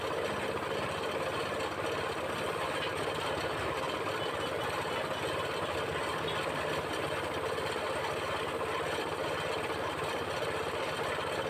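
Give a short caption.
Air compressor running steadily with the hiss of a spray gun laying clear coat on a car's front bumper.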